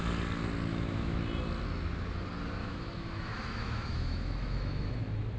walking in the Songjiang Rd.., Traffic Sound, toward to Minzu E. Rd., Binaural recordings, Zoom H4n+ Soundman OKM II
Taipei City, Taiwan, 20 January 2014, ~15:00